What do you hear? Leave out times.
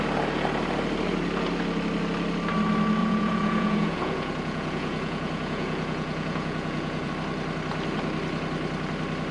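Compact tractor with a front-end loader running, its engine speed shifting as it moves about.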